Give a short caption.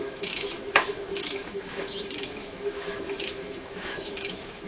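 Mini Cooper S N14 engine turned over slowly by hand at the crankshaft, with the valve cover off, to check that the cam timing stays on its marks. Many irregular clicks from the camshafts, timing chain and turning tool, with three louder knocks.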